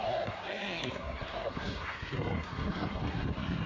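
Unintelligible voices calling out and chattering, with high-pitched shouts near the start and a low rumble underneath.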